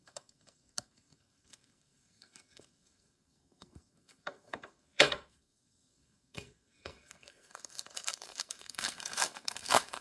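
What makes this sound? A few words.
foil wrapper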